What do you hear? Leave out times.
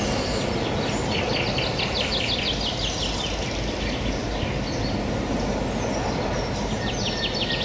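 A bird sings two long runs of fast, evenly repeated trilling notes.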